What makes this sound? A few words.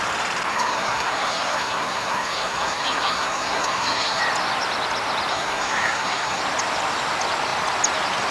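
silverbill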